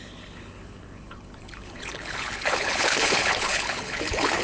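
Water splashing and churning around a floating tractor inner tube as it is pulled down into the river, starting about two seconds in and loudest just after the middle.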